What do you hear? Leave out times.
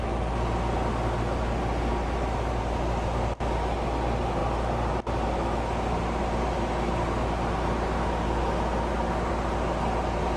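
Engine and propeller of a single-engine light aircraft droning steadily, heard inside the cabin.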